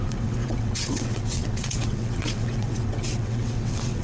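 Trading cards being handled: a few faint short ticks and slides of card stock as the cards in the stack are moved, over a steady low hum.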